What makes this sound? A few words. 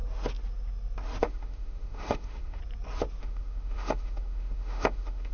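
knife chopping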